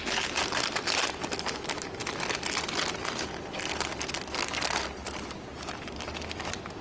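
Clear plastic bag of new stabilizer-link bushings crinkling as it is handled, in irregular bursts for about five seconds, then quieter with one short burst near the end.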